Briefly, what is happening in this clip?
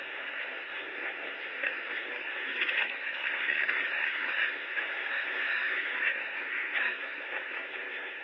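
Motorcycle riding noise: wind buffeting the handlebar-mounted camera's microphone over the engine and tyres on the road, with small rattles and knocks from the bike.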